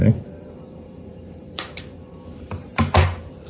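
A single sharp click, then a quick cluster of sharp clicks about two and a half seconds in, the loudest of them, from hands handling sewing tools and thread at a table.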